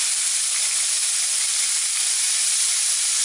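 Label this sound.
frying bacon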